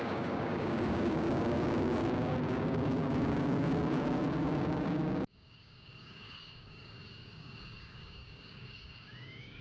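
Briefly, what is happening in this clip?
Military fighter jet taking off, its engine noise building to a loud peak with a sweeping, wavering quality as it passes.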